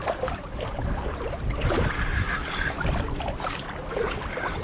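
Wind buffeting the microphone over shallow water, with water sloshing and splashing close by as a person wades and fights a fish on a spinning rod.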